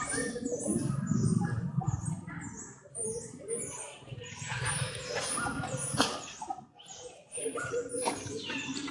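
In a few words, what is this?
animal calls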